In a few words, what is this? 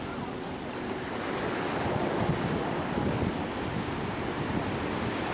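ocean waves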